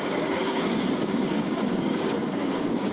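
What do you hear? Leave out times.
Steady mechanical rumble of a ship under way, engine noise mixed with water rushing along the hull, with no break or change.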